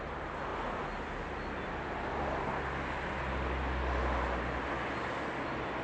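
Road traffic noise: a steady hiss of passing traffic with a low engine rumble that swells about halfway through and then eases off, as a vehicle goes by.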